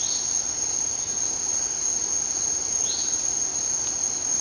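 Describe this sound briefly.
A continuous high-pitched chorus of insects fills the woods without a break.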